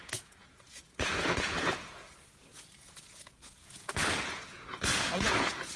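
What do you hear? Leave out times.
Shotgun shots at driven partridge. There are two faint distant reports early on.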